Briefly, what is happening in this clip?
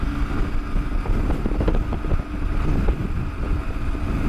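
Motorcycle running at a steady cruise, engine drone mixed with wind rush on the microphone.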